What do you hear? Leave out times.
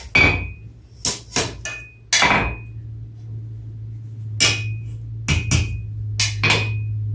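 Hand hammer striking a hot steel bar on an anvil, each blow with a short metallic ring.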